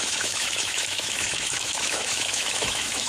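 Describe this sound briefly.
Water running and pouring.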